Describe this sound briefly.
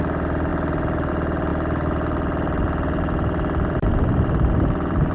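Wooden motorboat's engine running steadily while the boat is under way.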